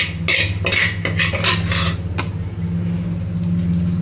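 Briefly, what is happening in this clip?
A metal spoon stirring and scraping cooked rice around a kadai, with irregular clinks against the pan. A low steady hum runs underneath.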